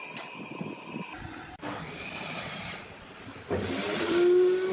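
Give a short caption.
Bandsaw running and cutting through a thick curved piece of pine.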